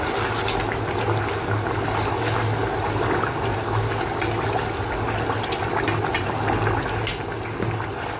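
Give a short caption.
Chicken pieces deep-frying in hot oil with a steady bubbling sizzle. A few sharp metallic clicks of tongs and a spoon against the pot sound as the pieces are turned over.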